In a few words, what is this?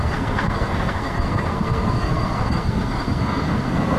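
steam locomotive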